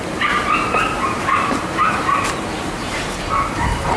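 A dog barking: a quick run of about six short barks in the first half, then one more near the end.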